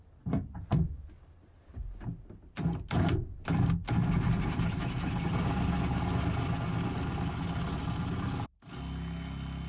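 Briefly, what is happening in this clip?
A cordless drill driving a hole saw into the van's sheet steel.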